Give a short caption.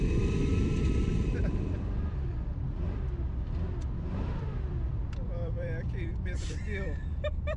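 Supercharged Oldsmobile Cutlass accelerating hard.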